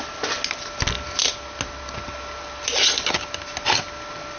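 Light clicks and clatters in irregular clusters, about a second in and again around three to four seconds in, over a faint steady hum.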